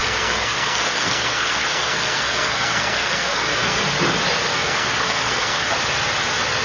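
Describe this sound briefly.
A steady, even hiss of background noise, with a few faint short knocks.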